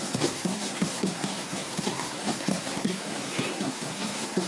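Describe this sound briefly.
Felt-tip marker writing on paper: faint, quick scratching strokes and taps as the pen moves.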